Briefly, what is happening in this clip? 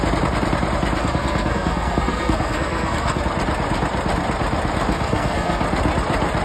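Two-cylinder John Deere tractor engines running: the John Deere 730 diesel, cold and just belt-started, with the John Deere B still turning the flat drive belt.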